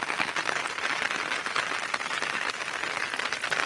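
Heavy rain falling steadily, a dense even patter of drops on the ground and surfaces.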